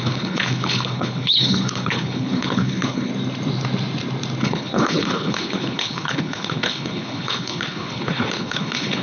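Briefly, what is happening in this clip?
Wood campfire crackling, with irregular sharp pops, while small birds chirp in short triple notes a few times.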